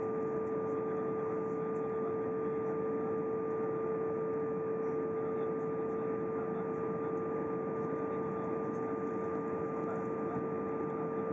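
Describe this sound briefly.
Cabin noise of an Airbus A320 on final approach with flaps extended: a steady rush of engine and airflow noise with a steady low hum and a fainter, higher whine held on top.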